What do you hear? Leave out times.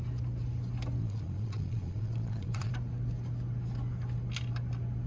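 Steady low hum with a few sharp metallic clicks and taps from hand tools working the valve cover bolts on the engine.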